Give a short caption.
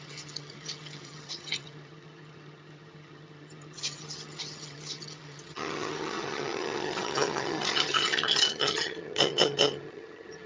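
Steady hum of an induction hob under a double boiler, with short squishing and handling noises as oil-soaked marigold petals are pressed in a steel mesh strainer.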